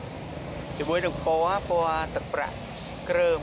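A person speaking in short phrases over a steady low background rumble.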